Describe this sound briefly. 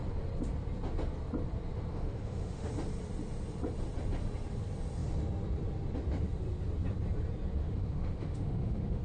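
Hankyu electric train heard from inside the cab, rumbling along the rails with a steady stream of wheel clicks over rail joints and points. A faint tone falls slowly as the train slows on the approach to its terminal platforms.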